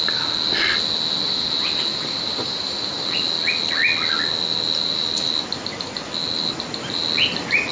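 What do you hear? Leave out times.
Bush ambience.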